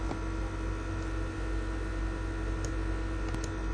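A few computer mouse clicks, one near the start and a cluster around three seconds in, over a steady electrical hum.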